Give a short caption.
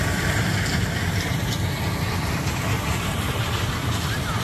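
John Deere combine harvesting corn close by: a steady engine drone under a heavy, even rush of header and threshing noise.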